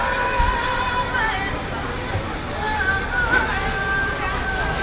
南機場夜市, Wanhua Dist. - Walking in the night market
Walking in the night market, traffic sound
Zhongzheng District, 中華路二段315巷5弄117號, 28 April 2017